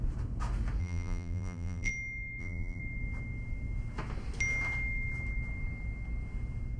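Smartphone text-message notification dinging twice, about two and a half seconds apart; each ding is one clear, bell-like tone that rings on and slowly fades.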